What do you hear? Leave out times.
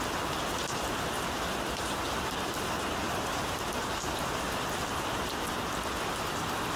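Steady rain falling: an even hiss with scattered sharper ticks of single drops.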